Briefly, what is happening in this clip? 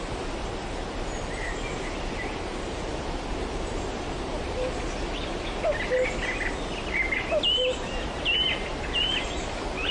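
Mixed birdsong over the steady rush of running river water.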